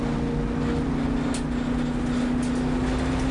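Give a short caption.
Holden V8 race car's engine heard from inside the cabin, running hard on track.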